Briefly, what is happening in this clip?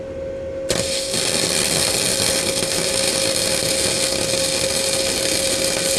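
Gasless flux-cored MIG welding with an ANDELI MIG-250ME.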